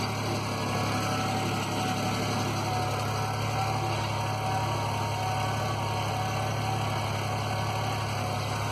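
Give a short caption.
Ford 3500 tractor's three-cylinder engine running steadily.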